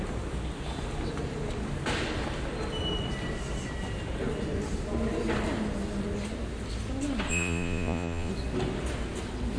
Berlin Marienkirche - church ambience
Marienkirche, church, ambience saturday afternoon, open for the public. binaural recording
11 September 2010, ~17:00